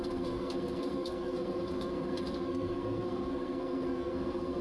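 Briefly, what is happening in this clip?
Steady hum of the space station's ventilation fans and equipment, several tones held level, with a few short clicks and rustles as small parts are handled.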